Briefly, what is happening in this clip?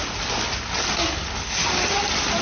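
Metallic foil gift wrap crinkling and rustling as it is torn and pulled open by hand, irregular and uneven in loudness.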